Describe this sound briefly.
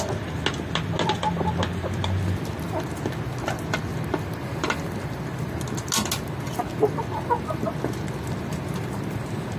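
A flock of chickens clucking, with scattered sharp taps and clicks of beaks pecking feed from a metal pan.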